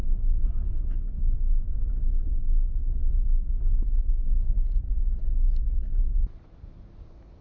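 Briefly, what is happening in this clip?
Suzuki Jimny driving over a rough track: a loud, steady low rumble with scattered knocks and rattles.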